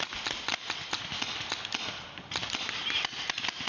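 Paintball markers firing: an irregular string of sharp pops, several a second.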